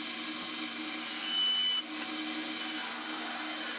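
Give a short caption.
Benchtop bandsaw running steadily as a small plywood piece is fed through the blade.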